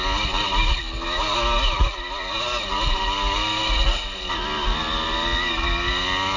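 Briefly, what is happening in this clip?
Enduro dirt bike engine running hard on a trail ride, its pitch rising and falling over and over as the throttle opens and closes and the rider works through the gears.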